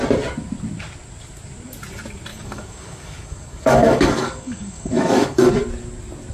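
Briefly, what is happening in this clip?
A metal saucepan clanking and knocking against cookware while hot liquid is scooped and sloshed in a plastic barrel, in a string of irregular knocks and splashes.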